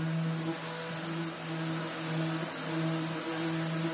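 Electric drywall sander with a dust-extraction hose, running against a wall patch: a steady motor hum over a dense hiss of sanding and suction, the hum dipping briefly several times.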